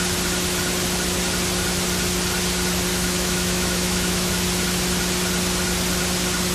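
Steady hiss with a constant electrical hum: the noise floor of an old videotape transfer, with no game sound to be heard.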